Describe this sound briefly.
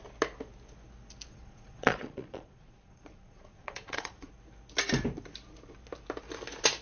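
Packaging of a tiny-whoop drone frame kit being opened and handled: plastic bags rustling, with irregular clicks and several sharper knocks as small parts and tools are picked up and set down on the bench.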